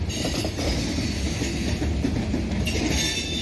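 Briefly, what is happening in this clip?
Slow-rolling freight train's covered hoppers and autorack car passing close by: a steady rumble of steel wheels on the rails.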